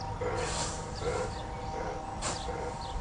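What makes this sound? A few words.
scythe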